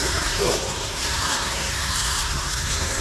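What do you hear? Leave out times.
Aerosol spray paint can spraying onto a wall.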